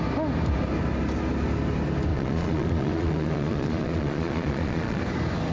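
Heavy six-wheel dump truck's engine running close by: a steady, loud, low rumble.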